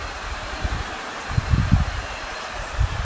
calm and monotone ambience at the border of the forest, São Sebastião da Grama - SP, Brasil - woodpecker vocalization in the bord of the forest.
Here you are hearing a woodpecker in the subtropical forest of southeast Brazil. This soundscape archive is supported by Projeto Café Gato-Mourisco – an eco-activism project host by Associação Embaúba and sponsors by our coffee brand that’s goals offer free biodiversity audiovisual content.
Recorded with a Canon DlSR 5d mark II
We apreciare a lot your visit here. Have fun! Regards
Pedro Lotti C. Dias
Região Sudeste, Brasil